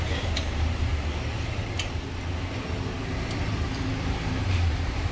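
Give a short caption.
Steady low background rumble with a few faint clicks scattered through it.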